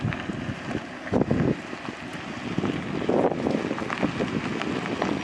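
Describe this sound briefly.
Wind buffeting the microphone outdoors: a gusty, uneven noise with no clear tone.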